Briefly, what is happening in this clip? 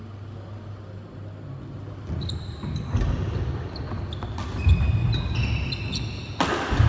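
Badminton doubles rally on a wooden indoor court.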